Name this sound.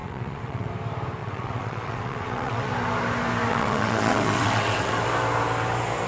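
engine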